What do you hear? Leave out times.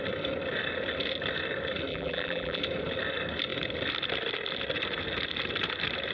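Steady running noise from a camera mounted on a vehicle moving slowly over a rough forest road: an even rumble and drone with scattered small clicks and knocks.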